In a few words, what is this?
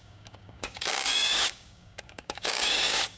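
cordless drill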